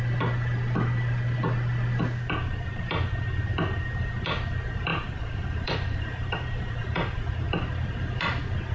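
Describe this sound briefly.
Paper pendulum clock ticking steadily, its escapement giving an even run of light clicks, over a steady low hum.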